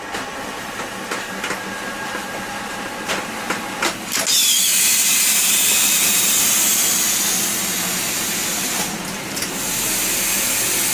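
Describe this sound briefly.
Small extrusion blow-moulding machine for vinegar bottles: a few knocks over its running noise.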